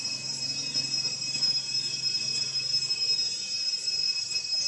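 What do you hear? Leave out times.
Steady high-pitched insect drone, a continuous whine at a few fixed pitches that does not change.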